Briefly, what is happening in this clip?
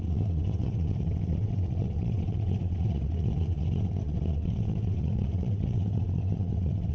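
Drag car's engine running steadily.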